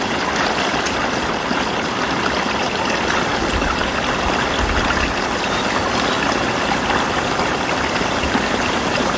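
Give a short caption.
Shallow mountain stream running over rocks: a steady, gentle rush of water.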